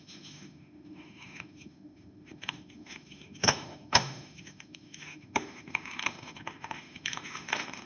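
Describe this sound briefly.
Trading-card packaging being handled and torn open by hand: irregular rustling, crinkling and tearing of paper and wrapper, broken by sharp clicks and snaps.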